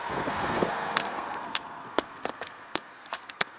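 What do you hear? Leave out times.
Bicycle riding uphill, heard from the moving bike: irregular rattles and clicks from the bike and camera over the road surface.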